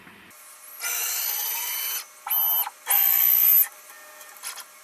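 CNC router's axis drive motors jogging the gantry and spindle head across the table: a steady high-pitched whine for about a second, then two shorter runs, each starting and stopping abruptly.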